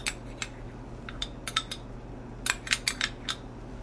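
A metal spoon clicking and scraping against a measuring cup and a stainless-steel saucepan: a dozen or so light, irregular clicks over a steady low hum.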